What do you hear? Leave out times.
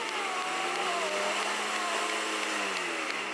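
A car driving on a wet road, heard from inside the car, with steady road hiss.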